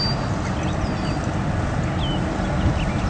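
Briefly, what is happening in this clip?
Outdoor airport ambience: a steady low rumble of distant jet traffic and wind.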